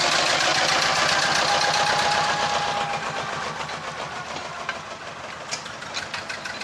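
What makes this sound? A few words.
diesel locomotive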